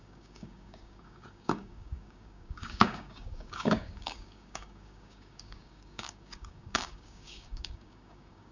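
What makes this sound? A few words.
plastic wrapper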